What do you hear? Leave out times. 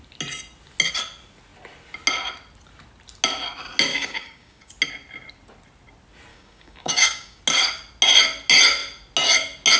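Metal fork and knife scraping and clinking on a plate in clusters of short, ringing strokes with short pauses between them, scooping up the last scraps of food.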